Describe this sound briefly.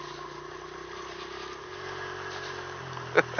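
Small pit bike engine running steadily while riding at low speed.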